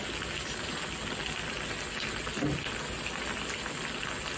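Tomato sauce simmering in a frying pan: faint, steady sizzling and bubbling with scattered small crackles, and one louder pop about two and a half seconds in.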